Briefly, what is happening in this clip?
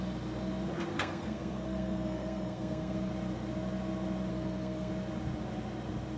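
Komatsu PC200LC crawler excavator's diesel engine running steadily under hydraulic load, with a steady whine over it as the machine digs, swings and dumps soil. A few sharp knocks stand out at several moments.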